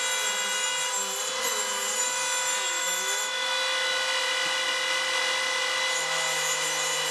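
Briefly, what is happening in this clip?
Dremel rotary tool with a small abrasive cut-off wheel, running at a steady high whine while it grinds through a strip of brass.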